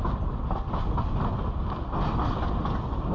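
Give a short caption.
Durango & Silverton narrow-gauge train rolling along the track: a steady rumble of wheels on rail.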